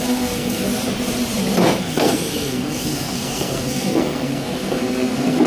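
Plastic front fairing panels of a Suzuki Burgman Street 125 scooter being pried off by hand. There are three sharp snaps as the clips let go, two close together about two seconds in and one near the end.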